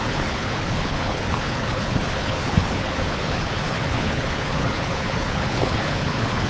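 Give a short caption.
Steady rushing of a forest stream, with a few faint ticks now and then.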